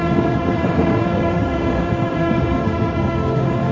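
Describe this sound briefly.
Parrot Disco fixed-wing drone's electric pusher motor and propeller running at high power during the climb after launch, a steady whine at one pitch heard from a camera on the airframe, over a loud rush of wind noise.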